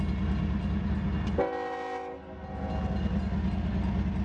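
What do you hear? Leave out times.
Railroad crossing bell ringing steadily over a low rumble while the gates are down.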